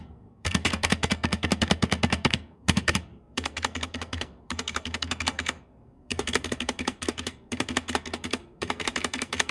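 Stabilized keys (spacebar, backspace) on a stock, unmodded Leaven K620 60% mechanical keyboard pressed rapidly over and over: fast clacks, about ten a second, in runs of one to two seconds with short pauses between.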